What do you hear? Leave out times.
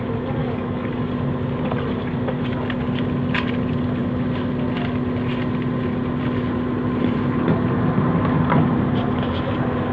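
A steady motor hum with a constant low tone runs throughout.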